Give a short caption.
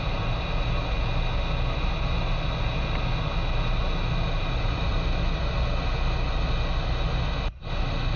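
Steady fan-like whir and hiss from workbench equipment.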